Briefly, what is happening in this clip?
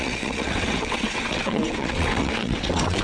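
Wind buffeting the microphone of a rider-mounted camera on a mountain bike moving fast, with the bike knocking and rattling over the wooden slats of a boardwalk trail.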